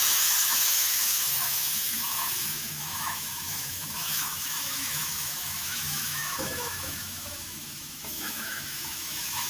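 Hot sugar syrup hitting ghee-roasted semolina in a frying pan, sizzling and hissing with steam while a metal spoon stirs it in with faint scrapes and knocks. The hiss is loudest at first and eases off as the syrup is worked in.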